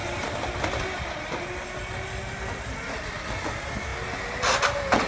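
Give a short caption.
Electric kick scooter motor whining steadily, its pitch drifting slightly as the speed changes, over rolling rumble and a few knocks.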